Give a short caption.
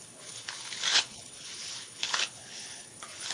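Hairbrush drawn through long hair.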